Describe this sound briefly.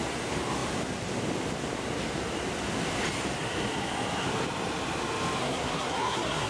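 Electric commuter train rolling into a station platform and slowing.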